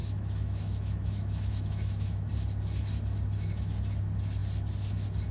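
Gloved fingers pressing and rubbing a chicken nugget into dry breadcrumbs on a plate: soft scratchy rustles, a few a second, over a steady low hum.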